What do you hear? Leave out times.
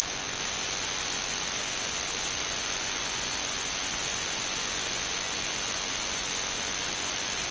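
A pure 6817 Hz sine-wave test tone, one steady high-pitched tone held unchanged.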